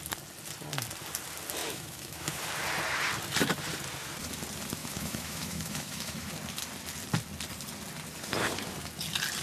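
Young wood fire of kindling and split firewood crackling and popping, with a few knocks and rustles as split wood is laid on the flames.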